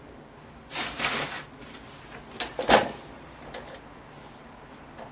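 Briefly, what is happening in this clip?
Electric fan parts being handled and knocked while the fan is taken apart.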